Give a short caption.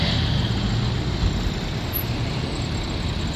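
City bus engines idling at a stop with street traffic running steadily behind.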